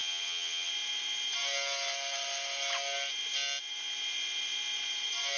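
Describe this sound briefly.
Milling machine cutting 45-degree ratchet teeth into A2 tool steel, sped up sevenfold: a steady high-pitched spindle whine.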